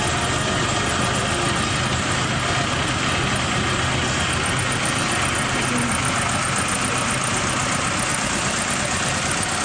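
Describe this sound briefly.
Tractor engines running steadily as a procession of tractors drives slowly past, an even, continuous engine drone with no clear changes.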